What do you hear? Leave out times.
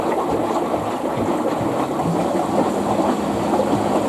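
LG AiDD Steam F4V910BTSE direct-drive washing machine in its final rinse: the drum turning the load through the rinse water, with water sloshing.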